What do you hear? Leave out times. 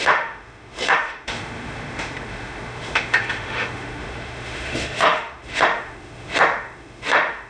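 Chef's knife cutting onion, carrot and green bell pepper on a wooden cutting board.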